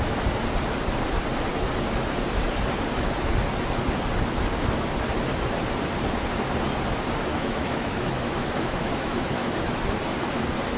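Steady rush of flowing water from a rocky forest stream, an even hiss that holds the same level throughout.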